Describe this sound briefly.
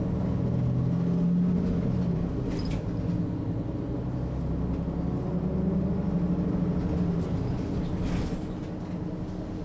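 Mercedes-Benz O 530 G Citaro G articulated bus's diesel engine and Voith automatic gearbox running while the bus drives, heard from on board.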